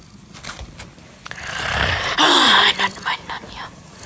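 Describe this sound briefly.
Domestic cat purring steadily while being stroked.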